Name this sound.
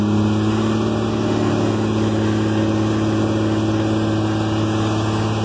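truck engine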